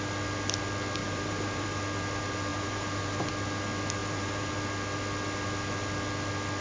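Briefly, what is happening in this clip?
Steady low electrical hum with a faint hiss.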